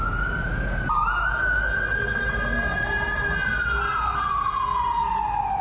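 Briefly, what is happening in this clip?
Emergency vehicle sirens wailing.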